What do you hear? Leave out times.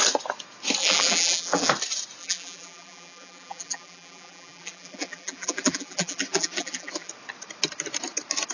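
A few loud scrapes and rustles as cardboard card boxes are handled on a desk.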